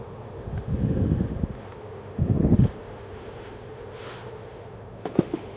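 Low, muffled rustling and bumping noise, twice in the first three seconds, then a couple of faint clicks: handling and movement noise as a wooden pollen trap is moved about.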